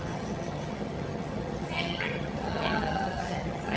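Dog whining: a short high whine about two seconds in, then a longer one that slides slightly down in pitch.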